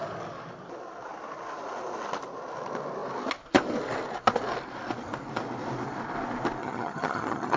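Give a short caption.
Skateboard wheels rolling on concrete with a steady grind, broken by sharp clacks of the board hitting the ground on pops and landings.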